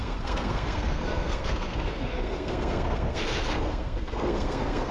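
Wind buffeting the microphone over the rattle and crunch of mountain bike tyres rolling down a wet gravel trail, with a brief louder hiss about three and a half seconds in.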